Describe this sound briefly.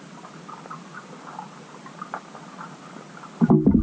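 Underwater camera sound: faint hiss with scattered small clicks and ticks.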